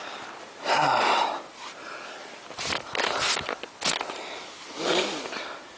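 Snow crunching and scraping as hands dig through it inside a tyre, with a few sharp scrapes about two and a half to three and a half seconds in. About half a second in comes a loud breathy exhale, the loudest sound.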